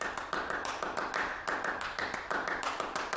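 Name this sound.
clicks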